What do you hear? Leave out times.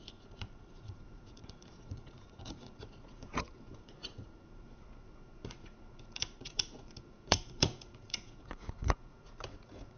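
Scattered small clicks and taps of plastic and metal parts being handled and fitted as the trigger goes into a Crosman PumpMaster 760 air rifle's receiver.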